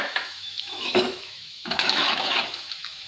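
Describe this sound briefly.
Raw peanuts frying in hot oil in a steel kadhai, sizzling, with several sharp clicks or knocks scattered through.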